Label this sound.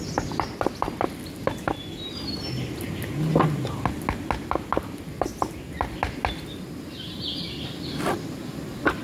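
knocking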